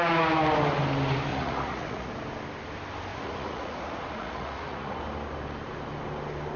Danube, Budapest, Hungary - (-197) Air Races
Recording of Budapest Air races.
Recorded with Zoom H2n